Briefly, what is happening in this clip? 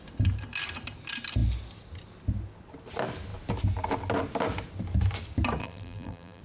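Hand tools and metal engine parts clinking and knocking, in irregular scattered clicks and clinks, a few of them ringing briefly.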